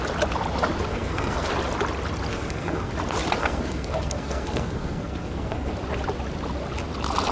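Steady outdoor background noise with a low rumble, broken by a few faint clicks.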